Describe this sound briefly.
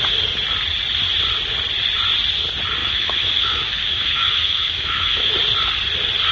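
Forest night chorus: a steady high-pitched insect drone.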